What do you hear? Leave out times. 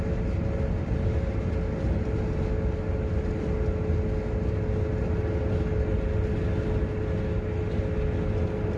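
Steady engine and road noise inside a moving car's cabin, with a constant low drone and an even tone.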